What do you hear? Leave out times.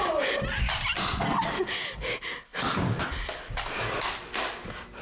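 An irregular run of knocks and thuds: footsteps on a hardwood floor and the bumps of a handheld camera being carried at speed, with brief voices at times.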